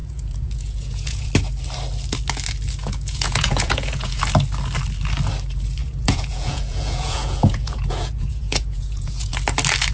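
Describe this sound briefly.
Water-soaked chalk being crushed and squeezed by hand in a glass bowl: a continuous wet, gritty crunching and crumbling with many irregular sharp snaps as pieces and blocks break apart.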